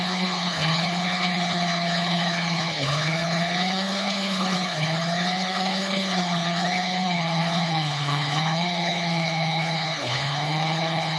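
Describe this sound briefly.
Two-stroke chainsaw cutting wood at high revs, its engine note dipping and recovering over and over as the chain bites.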